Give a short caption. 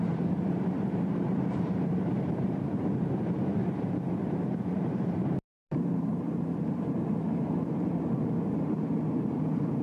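Car engine and road noise heard from inside the cabin: a steady drone with a low hum.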